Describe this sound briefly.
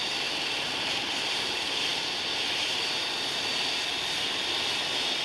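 Airbus H135 helicopter running on the ground with its main rotor turning: a steady turbine whine over the rotor's rush, warming up after engine start.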